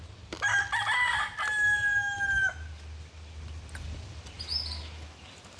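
A rooster crowing once, about half a second in: a loud cry of a couple of seconds that ends on a long held note. A brief high chirp follows near four and a half seconds in.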